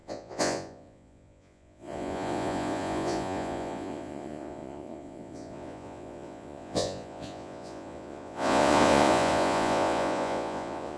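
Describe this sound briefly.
Single-burner chifa stove's high-pressure gas wok burner roaring.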